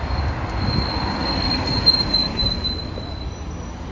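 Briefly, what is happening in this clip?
City street ambience: a steady low traffic rumble.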